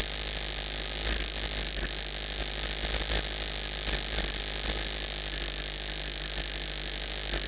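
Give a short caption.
Superbike engine idling steadily with the bike at a standstill, a deep even drone under a constant hiss.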